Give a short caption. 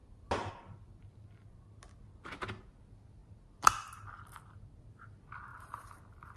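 Plastic butterfly sequins and pearl beads being handled and sprinkled onto a tub of fluffy slime.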